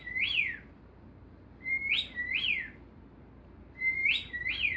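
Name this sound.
cockatiel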